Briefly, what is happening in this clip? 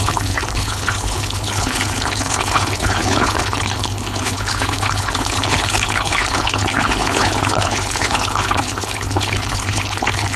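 Beef-tendon stew simmering in a hammered aluminium pot: a steady fine crackle of bubbling and sizzling over a low steady hum.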